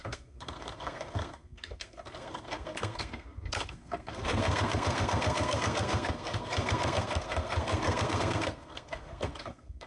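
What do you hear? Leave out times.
Electric sewing machine stitching a seam through layered fabric, running in short starts and stops.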